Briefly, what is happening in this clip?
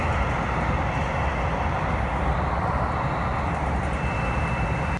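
Steady rumble and hiss of a DART light-rail train running, heard from inside the car, with a faint steady high whine.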